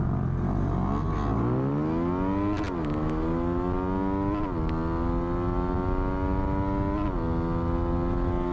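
Honda RS150's engine accelerating hard through the gears in a drag run. Its pitch climbs in each gear and drops back at three upshifts, about two and a half, four and a half and seven and a half seconds in.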